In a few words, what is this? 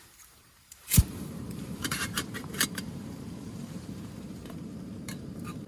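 camping stove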